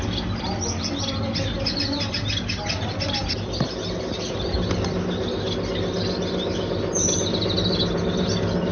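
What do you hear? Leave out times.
Small aviary birds chirping with many short high calls and fluttering their wings.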